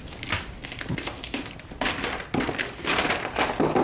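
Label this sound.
wrapping paper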